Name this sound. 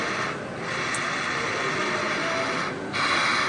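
hiss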